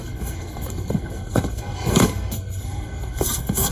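Cardboard jigsaw puzzle boxes being handled and pulled from a store shelf: soft scuffs and light knocks, the sharpest knock about two seconds in, over a low steady hum.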